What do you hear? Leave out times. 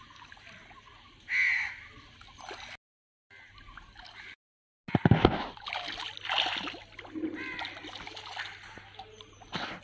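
Fish splashing and sloshing at the surface of a pond near the bank, in irregular bursts, with a few bird calls over it.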